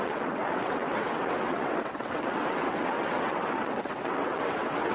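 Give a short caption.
Steady rush of moving air over the camera microphone while riding a bicycle along an asphalt road, in a light wind.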